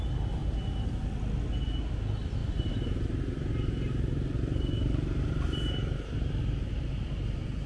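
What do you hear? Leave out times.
Motorbike and car traffic heard from a moving scooter: a steady low rumble of engines and road noise.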